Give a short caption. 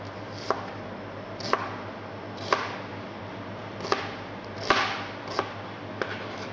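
Kitchen knife chopping vegetables (green chili, onion, carrot) on a plastic cutting board.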